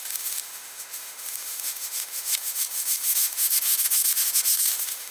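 Dry wheat stalks being rubbed and scraped in the hands, a quick run of crisp, scratchy strokes that gets louder about halfway through and stops just before the end.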